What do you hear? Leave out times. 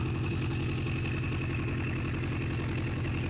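Ford engine of a home-built pulling tractor with open chrome stack exhausts, running steadily.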